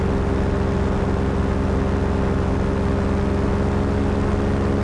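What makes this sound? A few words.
aircraft engine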